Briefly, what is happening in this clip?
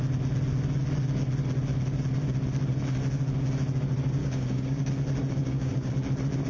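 Yuneec Typhoon Q500 4K quadcopter's motors and propellers running with a steady hum over a hiss.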